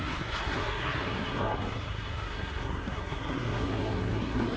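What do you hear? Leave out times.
Honda Super Cub C125's single-cylinder four-stroke engine running under way, with steady wind and road rush on the camera microphone.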